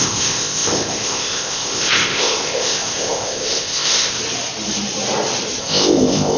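Chalkboard eraser scrubbing chalk off a blackboard in repeated back-and-forth strokes, a dry rubbing sound.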